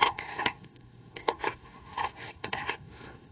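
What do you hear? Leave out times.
Metal spoon scraping and clinking inside a tin can of cherry pie filling, in short irregular strokes as the filling is scooped out.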